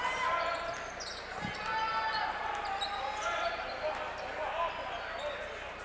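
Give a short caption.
Basketball game sounds on a hardwood gym floor: the ball bouncing as it is dribbled, sneakers squeaking in short chirps, and a murmur of crowd voices.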